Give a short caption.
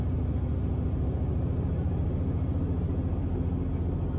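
A Caterpillar C15 diesel in a Peterbilt 389 running steadily at highway cruising speed, heard from inside the cab as a low drone.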